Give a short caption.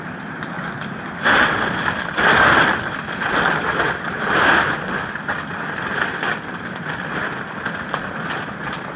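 Steady rushing of a swollen river.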